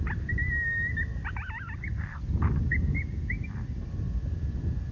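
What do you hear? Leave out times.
Coyote yips and short wavering howls, high and quavering, over a low rumble of wind on the microphone.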